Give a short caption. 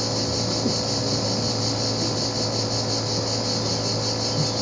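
Steady high-pitched hiss over a low, even hum.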